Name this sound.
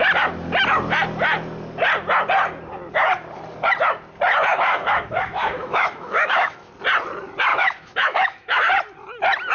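dog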